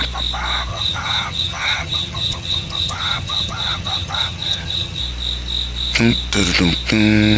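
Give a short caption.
A cricket chirping steadily in a fast, even high-pitched pulse.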